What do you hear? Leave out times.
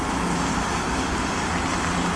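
A distant engine drone, its pitch wavering slightly, over a steady low rumble of wind.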